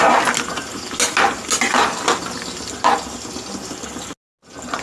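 Steel ladle stirring a thick dal curry in a metal pot, knocking and scraping against the pot about eight times in the first three seconds. The sound drops out briefly near the end.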